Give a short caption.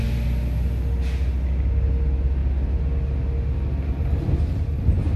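Bus engine running steadily, heard from inside the passenger cabin as a low drone.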